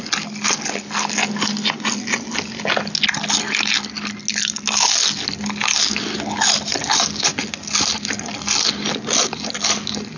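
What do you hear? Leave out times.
Close-miked chewing of food: wet, crunchy mouth sounds with frequent sharp clicks at an irregular pace, over a steady low hum.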